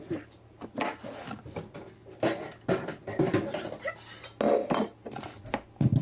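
Clatter of kitchen things being set out on a counter: irregular knocks and clinks of a jar, a knife and a steel mixing bowl being put down and moved.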